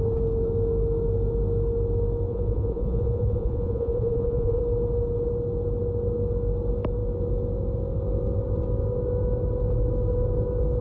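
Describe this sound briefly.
Route bus running on the road, heard from inside the cabin.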